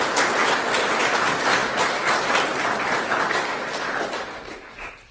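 Audience applauding, many hands clapping at once; the applause thins out and dies away near the end.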